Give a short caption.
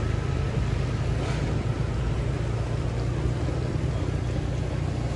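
Steady travelling noise of a vehicle moving along a rain-wet street: a continuous low engine rumble with an even hiss over it.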